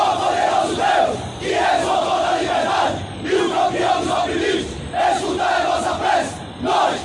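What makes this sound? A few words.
crowd chant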